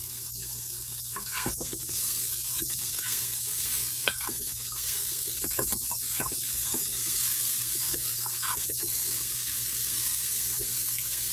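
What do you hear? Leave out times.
Chopped zucchini pulp, onion and green chilli frying in a non-stick pan, sizzling steadily while a wooden spatula scrapes and taps as it stirs.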